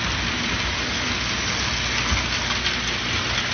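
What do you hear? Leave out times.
Prewar Lionel O gauge tinplate trains running on three-rail track: a steady metallic clatter of wheels on the rails with a low motor hum underneath.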